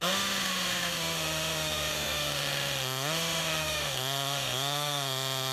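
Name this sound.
chainsaw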